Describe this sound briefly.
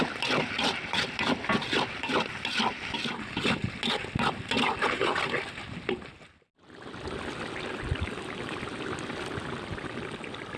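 Spatula scraping and knocking against a large metal wok as chicken intestines are stirred with spice powder, over a steady sizzle of frying.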